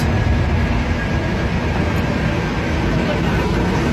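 Commuter rail train at a station platform: a steady low rumble and hiss, with a faint steady whine.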